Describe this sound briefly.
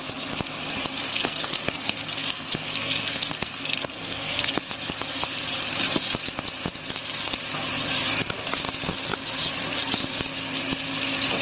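Tractor engine running with a steady hum as a tractor-mounted sugarcane harvester cuts standing cane, with continuous crackling and snapping of stalks and leaves going through the cutter.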